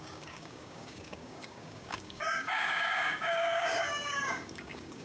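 A rooster crowing once, a single call of about two seconds that starts a little over two seconds in.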